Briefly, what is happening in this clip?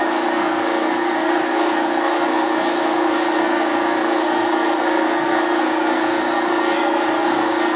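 Steady machine whine and hum, one constant pitch with overtones, running unchanged, with faint rubbing on fibreglass.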